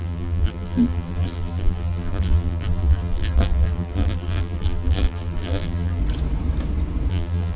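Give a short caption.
People crunching and chewing fried pork belly chicharrones with crispy skin: scattered short, sharp crunches over a steady low rumble.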